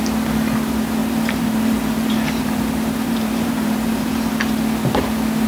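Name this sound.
rifle parts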